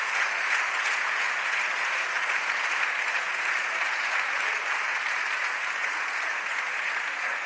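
Applause from many deputies in their benches, clapping steadily.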